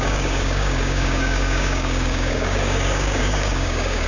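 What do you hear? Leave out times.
Motorcycle engine running steadily at low revs, with no rise or fall in level.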